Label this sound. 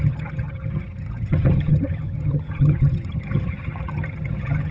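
water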